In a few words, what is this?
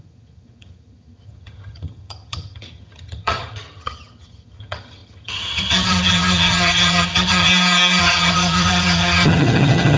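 power tool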